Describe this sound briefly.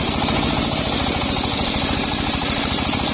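Homemade engine-driven circular saw bench ripping a log lengthwise, running loud and steady throughout.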